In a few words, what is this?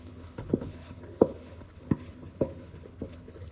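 spoon and pan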